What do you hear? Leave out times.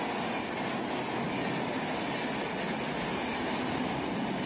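Rajdhani Express passenger train approaching and running past at high speed.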